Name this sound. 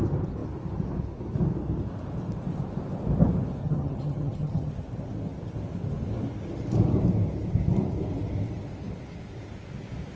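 thunder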